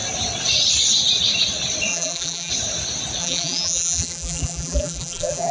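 Outdoor rural ambience: steady high-pitched insect chirring with a few short bird calls, one rising call about three and a half seconds in.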